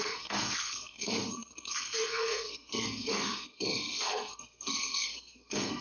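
Eggs and chorizo frying in oil in a pan, sizzling in uneven surges of hiss that rise and fall every second or so.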